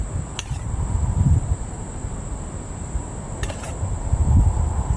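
Steady high-pitched drone of insects, with a low rumble underneath. A few light clicks of a spoon against a small metal bowl as diced apples are spooned out.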